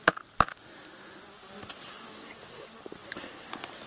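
Three sharp knocks in the first second as a clod of soil is handled at the tree root, then insects buzzing faintly.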